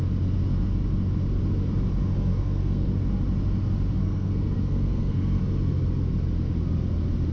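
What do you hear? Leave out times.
Cessna 172's piston engine and propeller droning steadily, heard from inside the cockpit while the aircraft descends on approach to land.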